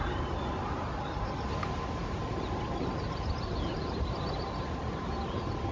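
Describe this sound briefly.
Small songbirds singing over a steady outdoor background hiss.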